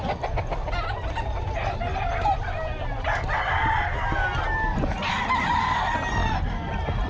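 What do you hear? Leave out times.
Many gamecocks crowing one after another and over each other, with some clucking, as from a yard full of caged roosters.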